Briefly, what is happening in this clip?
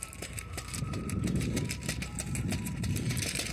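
Street ambience picked up on a phone carried along the sidewalk.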